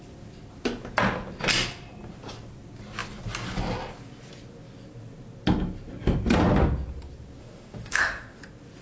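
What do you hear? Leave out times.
Handling noise from an electric kettle being set up on a steel kitchen counter: scattered knocks, clicks and rubbing of plastic parts and packaging.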